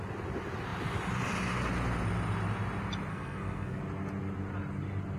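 Street traffic: a vehicle passing on wet pavement, its noise swelling and fading about one and a half seconds in, over a steady low hum.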